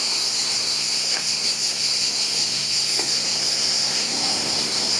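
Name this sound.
cicadas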